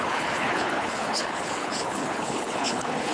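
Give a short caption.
Steady town-centre traffic noise, with faint light ticks of small dogs' claws and lead fittings as they trot on the pavement.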